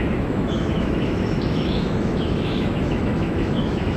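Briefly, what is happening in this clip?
Outdoor ambience: a steady low rumble of noise under repeated high animal calls.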